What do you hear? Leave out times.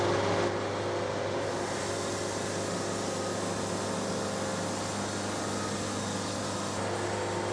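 Wood-Mizer LT70 band sawmill running steadily as its band blade cuts along a walnut log, with a constant hum underneath. The hiss of the cut grows and fades in stretches.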